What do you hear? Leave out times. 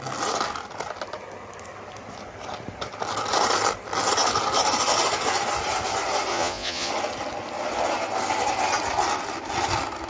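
Plastic toy car pushed back and forth by hand over a tiled floor, its wheels rolling with a scraping rasp that swells and fades in spells.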